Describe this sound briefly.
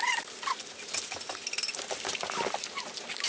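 A dog eating chicken from a pan on the floor: irregular wet chewing and crunching, with clicks and clinks as its teeth and snout knock the pan.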